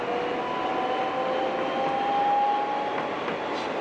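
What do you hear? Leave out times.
Kawasaki R160B subway train heard from inside the car: a steady rumble of wheels on track.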